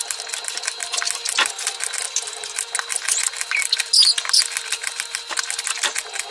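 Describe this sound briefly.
Kitchen knife slicing through star fruit onto a plastic cutting board.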